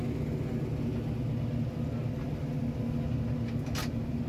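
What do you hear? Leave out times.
Combine harvester running steadily while cutting grain, heard from inside the cab: a constant engine and machinery drone with a low hum.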